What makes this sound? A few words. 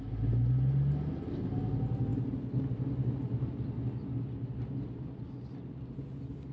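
car engine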